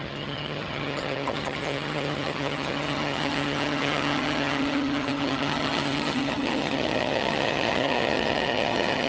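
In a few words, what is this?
freight train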